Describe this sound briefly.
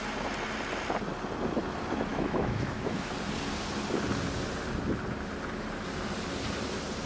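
Wind buffeting the microphone beside a slowly moving car, over the car's steady low running hum.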